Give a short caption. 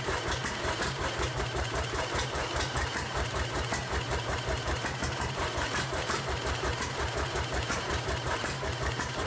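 1936 John Deere Model D tractor's two-cylinder engine running steadily at idle, with an even, regular beat that holds the same throughout.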